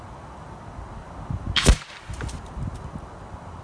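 A single sharp crack about two seconds in from a shot of a .30 calibre Rapid Air Weapons air rifle, heard from the target end of a 75-yard range, followed by a few faint ticks. Gusty wind rumbles on the microphone throughout.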